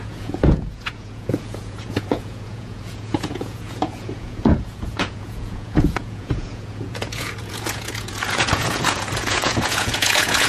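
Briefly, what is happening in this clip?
A plastic hard-shell laptop case being fitted and snapped onto a MacBook Air: a string of separate sharp clicks and knocks.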